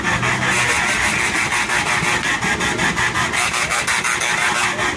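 Kiddie ride running, with a loud, even rattling at about seven strokes a second.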